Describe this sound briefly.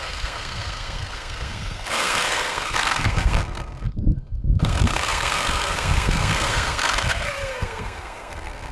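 Arrma Outcast 4S RC truck's brushless drivetrain run in bursts with the truck held off the ground and the wheels spinning free, grinding and crunching from the broken rear differential.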